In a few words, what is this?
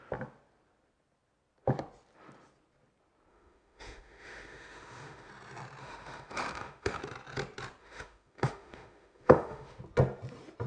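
marking knife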